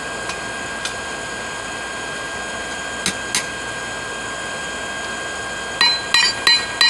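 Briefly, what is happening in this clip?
Hand hammer striking a red-hot claw-hammer head on a small anvil as it is forged into a hatchet blade.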